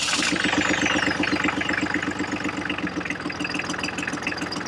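Small Volvo Penta marine diesel engine starting up and settling into a steady idle with an even, rapid knock. It is being run after an oil and filter change so that the new filter fills with oil before the dipstick is rechecked.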